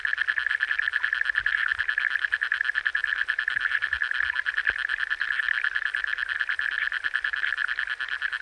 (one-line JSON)
{"title": "Lake Luknas, Lithuania, underwater activity", "date": "2018-07-25 16:10:00", "description": "there is no footbridge from the last year visit, but there are a lot of underwater activities", "latitude": "55.57", "longitude": "25.53", "altitude": "94", "timezone": "Europe/Vilnius"}